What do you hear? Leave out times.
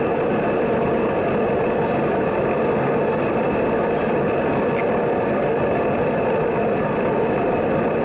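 Steady rolling rumble of a long freight train of hopper cars on the track alongside, mixed with wind and road noise from the moving bicycle.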